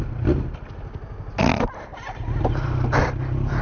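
Sport motorcycle engine running low and steady at parking-lot pace, growing a little louder about two and a half seconds in. There is a short rush of noise near the middle and another about three seconds in.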